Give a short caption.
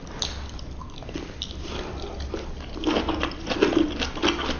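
Close-miked eating of juicy fruit, mainly blood orange wedges: many small wet bites, squelches and chewing clicks in quick succession.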